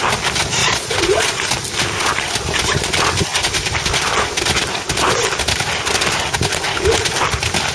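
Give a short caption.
Hooves of a Quarter Horse filly and a mare trotting on sand, a quick, uneven patter of hoofbeats.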